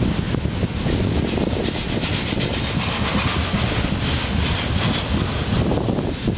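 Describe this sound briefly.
Freight wagons rolling past at speed: a steady rumble of steel wheels on the rails, with many rapid clicks and knocks from the wheels and couplings.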